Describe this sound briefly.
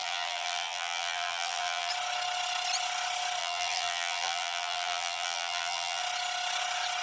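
Kitchen cleaver scraping the skin off a ripe papaya on a plastic cutting board: a steady rasping noise over a constant high hum.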